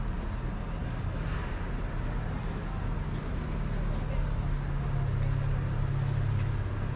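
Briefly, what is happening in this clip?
Street ambience with a motor vehicle engine running nearby.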